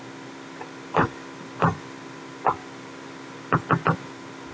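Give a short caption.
About ten short, sharp taps of a stylus on a tablet screen, irregularly spaced.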